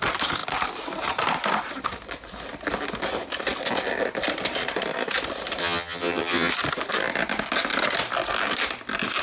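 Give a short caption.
Cardboard phone packaging handled and opened: scattered taps and clicks as boxes are gripped and slid apart, with rustling and tearing of the packaging.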